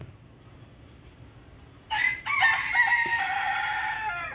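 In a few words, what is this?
rooster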